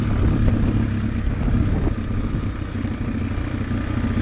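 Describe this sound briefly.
Yamaha TW200's single-cylinder four-stroke engine running at low speed on a rough rocky trail, with occasional knocks and clatter from the bike over rocks.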